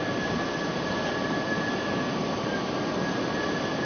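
Steady machinery noise of a car assembly hall, with two faint, steady high whines over it.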